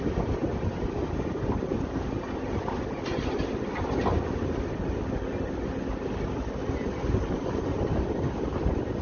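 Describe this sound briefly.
CAT 426F backhoe loader's diesel engine running steadily under load while the backhoe bucket digs and dumps brick rubble and soil, with sharp clanks and knocks of bucket and debris a handful of times.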